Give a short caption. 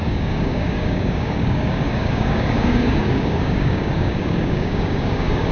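Wind rush and engine of a Honda CBR150R motorcycle pulling away from a standstill and picking up speed. The wind noise grows steadily louder as the bike accelerates.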